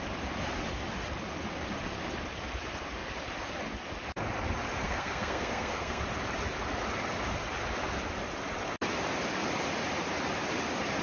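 River water rushing steadily, a dense, even noise, cut off for an instant twice.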